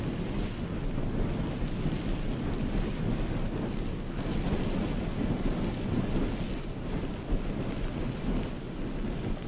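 Snowstorm wind blowing and buffeting the microphone: a steady, low rumbling noise that swells and eases.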